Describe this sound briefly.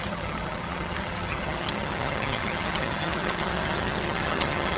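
Heavy truck diesel engine running steadily, with scattered light clicks over it.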